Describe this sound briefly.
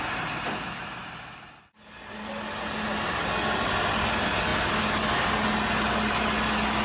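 New Holland tractor's common-rail diesel engine running, mostly a steady idle.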